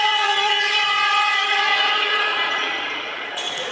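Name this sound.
scoreboard horn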